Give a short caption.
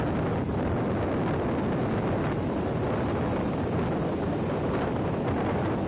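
Rough surf breaking and washing up a sandy beach, heard as a steady loud rush, with strong wind buffeting the microphone and adding a heavy low rumble.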